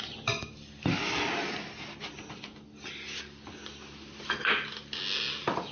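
Dishes and utensils being handled on a table: scattered clinks and rubs, with a short scraping rush about half a second in and a sharp clink near the middle, the loudest sound.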